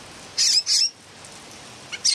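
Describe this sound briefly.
A Philippine bulbul calling over and over, really noisy.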